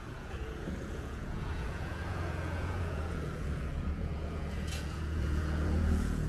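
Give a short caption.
A motor vehicle passing close by.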